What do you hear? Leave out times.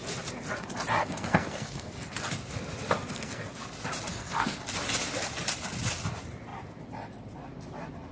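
A Saint Bernard and a Bernese mountain dog puppy playing: panting and scuffling.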